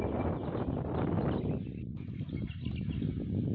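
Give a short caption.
Wind buffeting the microphone in uneven gusts, with a few faint bird chirps above it.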